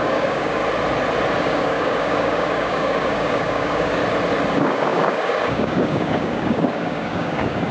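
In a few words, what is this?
backhoe loader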